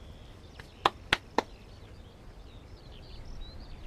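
Three sharp cracks of firewood at a brick wood-fired oven, close together about a second in, over faint bird chirping.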